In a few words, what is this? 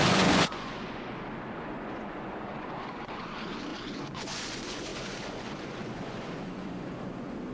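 explosion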